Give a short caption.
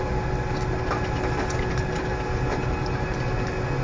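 Steady low background rumble with faint scattered clicks.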